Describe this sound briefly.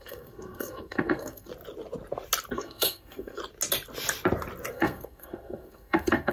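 Close-miked chewing and wet mouth noises of someone eating pounded yam and spinach sauce with snail and fish, with irregular short clicks and smacks.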